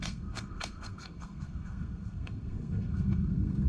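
Small sharp clicks as the piston of a Stuart oscillating model steam engine is slid in and out of its freshly oiled brass cylinder by hand: four quick clicks in the first second, then a few more spaced out, over a low steady hum.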